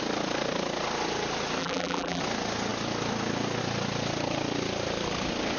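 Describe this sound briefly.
Eurocopter EC155B helicopter's twin turboshaft engines, five-blade main rotor and Fenestron tail rotor running loud and steady as it hovers low over the pad and sets down on its wheels.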